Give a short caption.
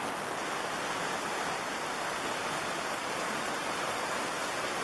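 Heavy rain pouring steadily onto wet cobblestones and the fabric café umbrella overhead, an even hiss without letup.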